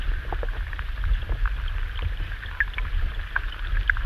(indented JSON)
{
  "title": "Vyzuonos, Lithuania, river Sventoji underwater",
  "date": "2020-10-25 15:30:00",
  "description": "Hydrophonein the river, near the fallen branch",
  "latitude": "55.61",
  "longitude": "25.49",
  "altitude": "94",
  "timezone": "Europe/Vilnius"
}